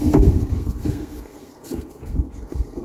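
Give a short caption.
Horses and mules shifting in a metal stock trailer, with scattered knocks and thumps against its floor and walls and low voices now and then.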